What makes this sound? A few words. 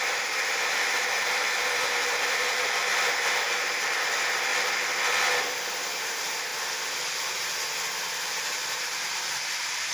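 power drill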